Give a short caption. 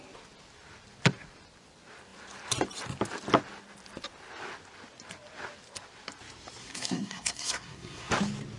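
Large kitchen knife cutting up a raw whole chicken on a wooden cutting board: scattered sharp knocks and cracks as the blade goes through the joints and strikes the board, with quieter handling of the meat in between.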